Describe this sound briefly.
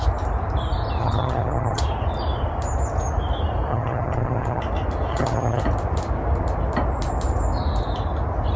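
Outdoor ambience: small birds chirping on and off over a steady low rumble.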